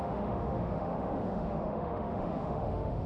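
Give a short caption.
Steady low rumble of highway traffic going past, tyres and engines blending into one continuous noise with no break.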